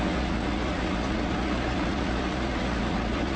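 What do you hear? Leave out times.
Peugeot car engine idling steadily, heard from inside the cabin, with its AL4 automatic gearbox engaged in reverse to warm the transmission oil.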